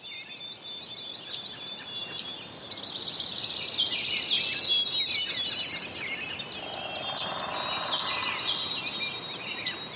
Pre Dawn Perch Lake
Pre Dawn Morning Chorus recording, May 2nd 2010, Length 1 minute (sample) Fostex FR2LE Rode NT4 Mic with blimp.